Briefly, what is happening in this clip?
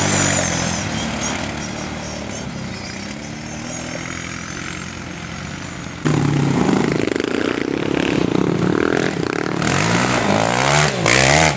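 Quad bike (ATV) engines running and revving on a dirt race course, their pitch rising and falling with the throttle.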